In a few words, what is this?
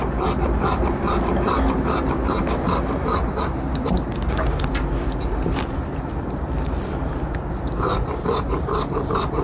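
scissors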